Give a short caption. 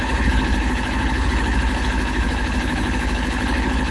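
2020 Kawasaki Ninja 400's parallel-twin engine idling steadily, freshly started and still cold, without revving.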